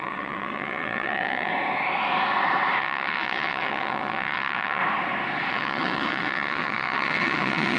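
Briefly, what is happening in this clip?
Double-headed Romanian 060-DA (LDE2100) diesel-electric locomotives running on a freight train as it approaches.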